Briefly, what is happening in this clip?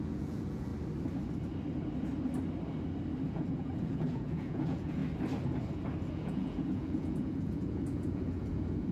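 Passenger train running, heard from inside an economy-class carriage: a steady low rumble of wheels on rail, with a few faint sharp clicks.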